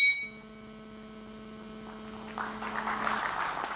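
A rapid high ringing, about five strikes a second, stops in the first half second. It leaves a steady low electrical hum from the sound system. About two and a half seconds in, a rough, crackly noise rises and then fades as the audio ends.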